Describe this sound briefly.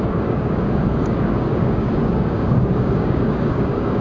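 Steady road and tyre noise with engine hum from a car cruising on an expressway, heard from inside the cabin.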